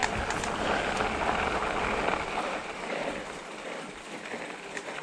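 Specialized Turbo Levo electric mountain bike rolling along a trail: a steady rush of tyre noise on dirt and gravel with scattered rattling knocks from the bike, louder in the first half.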